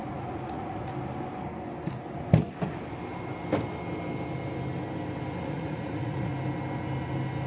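Custom-built 3D printer running a print: a steady mechanical hum with several steady whining tones from its stepper motors as the extruder carriage moves along its rods. A sharp click about two and a half seconds in, and a fainter one a second later.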